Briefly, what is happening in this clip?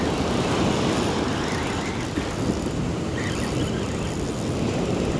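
Ocean surf washing in and breaking on a sandy beach.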